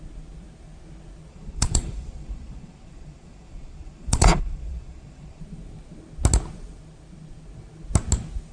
Some variations of mouse click sounds